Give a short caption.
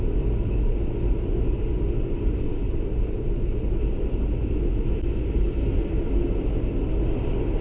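Lint 41 diesel railcar running along the line, heard from inside the driver's cab: a steady rumble with a faint constant hum throughout.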